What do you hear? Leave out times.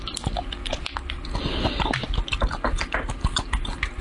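Close-miked chewing and biting of food: a steady run of small, irregular crunchy and wet clicks.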